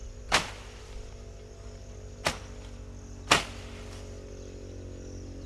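Three sharp strikes of a hand farming tool in the soil, a second or two apart, with a couple of fainter knocks between them.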